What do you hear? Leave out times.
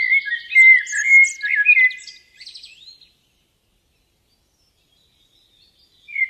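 Birds chirping and singing in quick, high-pitched phrases.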